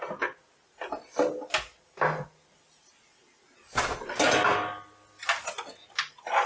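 Handling noise of a docking station and its cables on a desk: a string of short knocks and rustles, the loudest about three and a half seconds in as the dock is set down.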